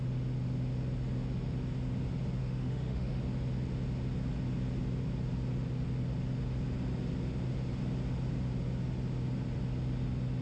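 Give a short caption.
Piston engine and propeller of a high-wing light aircraft droning steadily at constant power, heard loud from inside the cabin with a rush of air noise.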